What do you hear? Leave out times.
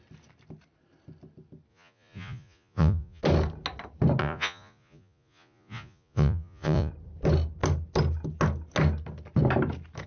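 Bunches of sharp wooden knocks as an XC75 steel neck knife is batoned into blocks of pine to split them, with short pauses between the runs of strikes.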